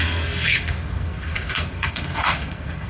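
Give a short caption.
Badminton racket being strung on a stringing machine: irregular sharp metallic clicks and clacks from the string clamps and tension head as each string is pulled and clamped.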